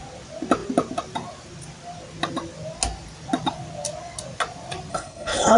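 Scattered soft clicks and smacks from the lips and tongue as words are mouthed without voice. About five and a half seconds in, a voice starts up loudly with a wavering pitch, unclear, speech-like vocalizing.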